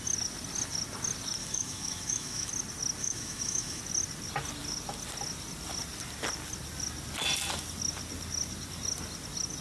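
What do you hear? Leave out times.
A cricket chirping steadily, a high, evenly pulsed trill.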